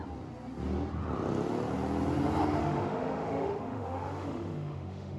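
Stunt car engines revving on the track, rising in pitch and then easing off, growing quieter over the last second or two.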